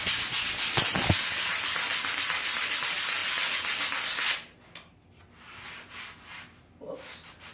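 Aerosol can of brake cleaner spraying in one long, steady hiss onto spilled paint on a concrete floor; it cuts off suddenly a little past halfway through. Faint scrubbing strokes on the concrete follow.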